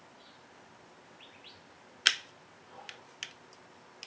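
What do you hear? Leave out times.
Metal snips cutting thin fan wires: several sharp snips.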